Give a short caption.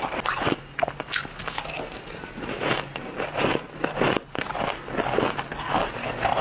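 A person biting and chewing frosty ice close to the microphone: a dense, irregular run of crisp crunches and crackles.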